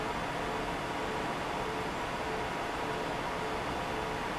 Standing in a server room listening to the fan noise.
Wuppertal, Germany, 1 August